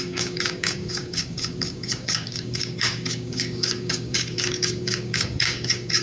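Plastic wing nut being unscrewed from the threaded plastic shank of a reverse osmosis faucet, giving a quick run of light clicks as it turns.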